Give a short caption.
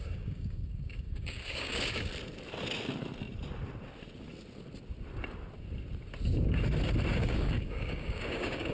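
Skis sliding and scraping over packed snow at speed, with wind buffeting the camera's microphone.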